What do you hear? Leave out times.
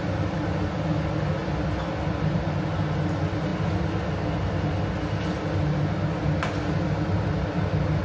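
Steady hum.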